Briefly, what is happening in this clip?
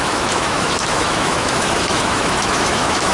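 Steady rain, with scattered sharp drops standing out against an even hiss.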